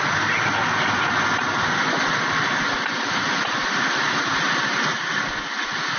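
Inside a vehicle's cab while driving on a snow-covered road: a steady hiss of engine and tyre noise, with three sharp clicks in the middle.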